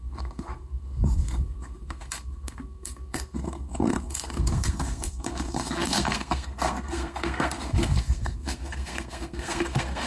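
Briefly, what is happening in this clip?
Hands opening a cardboard cake box: card flaps tearing and scraping, packaging crinkling, and scattered taps and clicks as the box and cake cases are handled.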